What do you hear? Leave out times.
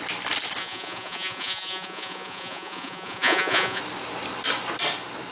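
Light clicks, taps and crisp rustling as thin wood sticks, small gusset pieces and a stick frame are handled and shifted on a paper sheet over a table.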